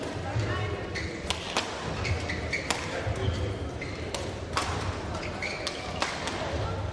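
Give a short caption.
Badminton rackets striking a shuttlecock in rallies: repeated sharp, short hits, with footfalls on the court and voices murmuring in the background of a large hall.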